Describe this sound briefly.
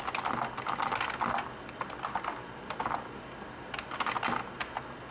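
Typing on a computer keyboard: bursts of quick keystrokes.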